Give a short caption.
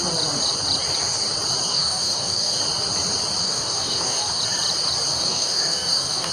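Steady forest insect chorus, a continuous high-pitched trilling made of several overlapping tones.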